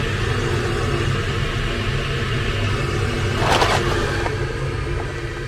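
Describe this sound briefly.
Rheem gas furnace's draft inducer motor running with a steady hum during the ignition sequence, while the hot surface ignitor heats ahead of the gas valve opening.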